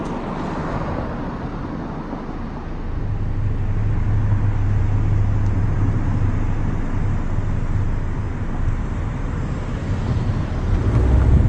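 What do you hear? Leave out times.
A car driving.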